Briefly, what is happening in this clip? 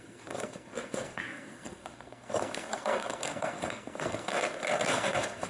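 Cardboard and clear plastic packaging being handled as a model locomotive box is opened.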